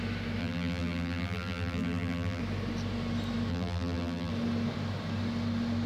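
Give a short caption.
Cabin noise inside an airport rail link electric train pulling into a station: a steady low hum over an even rumble, with a higher droning tone that breaks off and returns several times.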